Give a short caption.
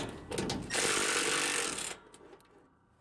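Socket ratchet clicking in repeated quick runs, with short pauses between, as bolts are turned in or out.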